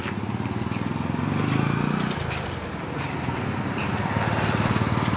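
Street traffic noise with a vehicle engine running close by, loudest about two seconds in.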